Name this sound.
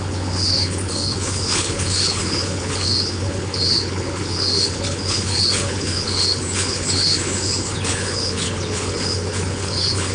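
insect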